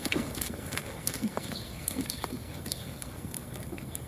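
Hoofbeats of a ridden horse cantering on a sand arena: soft, irregular thuds that grow fainter as the horse moves away.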